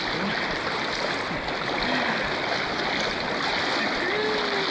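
Steady rush of the Kenai River's current flowing around the angler.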